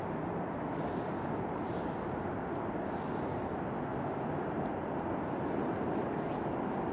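Steady rushing of the South Platte River's flowing water, an even, unbroken noise.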